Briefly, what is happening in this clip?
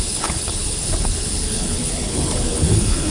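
Steady hiss of compressed air from a handheld pneumatic capping machine's air supply, with a few faint clicks as a freshly capped plastic jar is handled.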